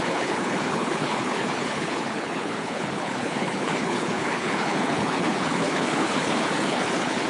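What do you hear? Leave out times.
Surf breaking and washing up a sandy beach in a steady rush of foam.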